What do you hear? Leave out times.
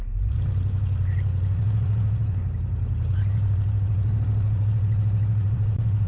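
Four-wheel-drive vehicle's engine running steadily under load through deep snow.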